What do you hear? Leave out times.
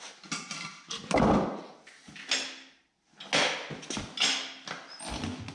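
Clunks and knocks of a motorcycle tire being shifted on a wooden board and the steel arm of a homemade bead breaker being set against its sidewall, at irregular intervals.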